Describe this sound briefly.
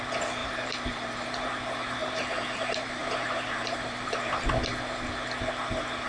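Room tone.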